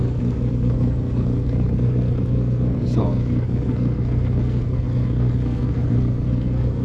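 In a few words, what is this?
engine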